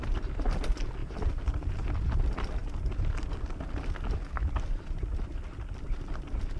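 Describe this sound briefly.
Mountain bike riding over a rocky dirt track: tyres crunching on loose stones and the bike rattling with many small knocks over the bumps, under a steady low rumble of wind on the microphone.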